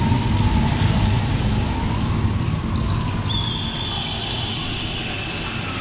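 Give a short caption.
An ambient interlude of trickling, pouring, water-like noise over a low rumble, with a faint wavering tone.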